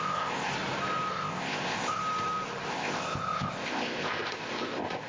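Flatbed tow truck's backup alarm beeping about once a second over the truck's steady engine hum. A sharp knock about four and a half seconds in.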